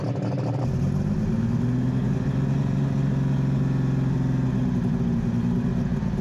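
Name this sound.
tractor engine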